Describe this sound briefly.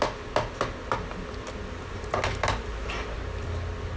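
Screwdriver working the small screws out of a laptop's plastic bottom case: light, irregular clicks and taps in small clusters, with pauses between them.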